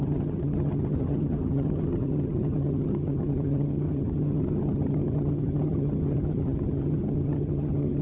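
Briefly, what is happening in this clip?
Boeing 737 jet engines at takeoff power, heard from inside the passenger cabin as a loud, steady, low rumble while the plane leaves the runway and climbs.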